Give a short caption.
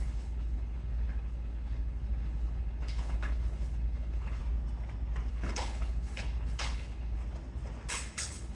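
Scattered sharp clacks and knocks from several pairs of fencers sparring with steel practice sabers and side swords, with blade contact and footwork on foam mats.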